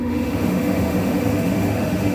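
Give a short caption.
Hafco TM-26120G centre lathe running under a single-point threading cut on a 6-inch induction-hardened chrome bar.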